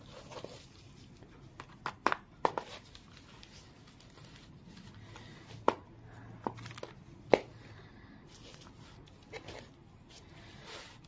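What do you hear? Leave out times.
Folded paper boxes being handled: scattered sharp taps and clicks with short bursts of paper rustling.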